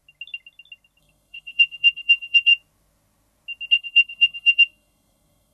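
Apple AirTag's built-in speaker playing its find-me alert: phrases of rapid, high-pitched chirps repeating about every two seconds, the first faint and the rest louder. The alert is heard through the tag's Belkin holder and sounds muffled and not very loud.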